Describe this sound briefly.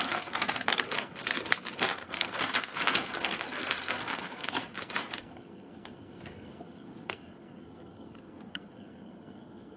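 Thin clear plastic packaging bag crinkling and crackling as it is handled and a pair of fins is worked out of it. The crinkling comes in two long spells with a short pause between them.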